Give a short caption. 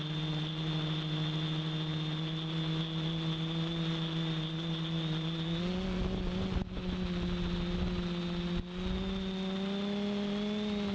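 Multirotor drone's electric motors and propellers humming steadily, heard from a camera mounted on the craft.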